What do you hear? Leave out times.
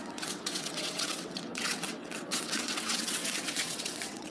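Stiff paper wrappers crinkling and rustling as bars of soap are folded into them by hand: a fast, uneven run of crisp crackles and rustles.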